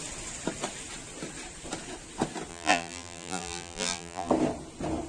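Onions frying with a soft sizzle in an aluminium kadai while ground tomato paste is scraped out of a steel mixer jar with a spoon. Scattered sharp clinks of the spoon and jar against metal.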